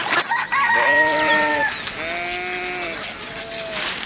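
Roosters crowing: a long crow of about a second and a half, then a second, shorter crow and a brief third call. Near the end comes a rustle of newspaper pages.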